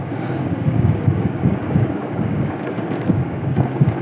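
Lightweight plastic toy dishes and cups knocking and clattering softly as they are handled in a plastic drying rack, over a low uneven rumble, with a few small clicks.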